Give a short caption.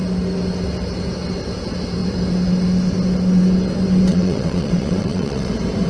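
Boeing 717's rear-mounted Rolls-Royce BR715 jet engines running at low taxi power, heard inside the cabin as a steady hum.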